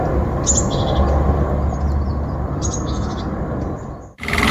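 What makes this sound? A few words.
trolling motor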